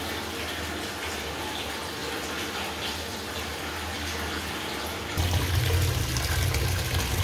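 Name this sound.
bathtub filling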